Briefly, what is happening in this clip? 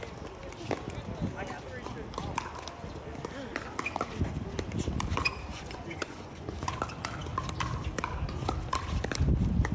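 Pickleball paddles striking a hollow plastic ball, sharp pops at irregular intervals with ball bounces among them, over distant voices.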